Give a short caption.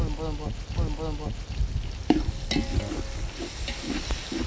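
Fried onions, ginger-garlic paste and tomatoes sizzling in hot oil in a large aluminium pot over a wood fire, while a metal ladle stirs them.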